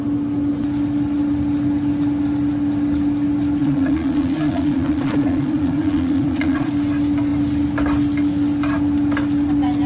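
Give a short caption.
A wooden spatula scrapes and taps in a nonstick frying pan as chopped green onions sizzle over a gas burner, over a steady low hum.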